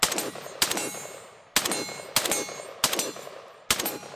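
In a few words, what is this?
rifle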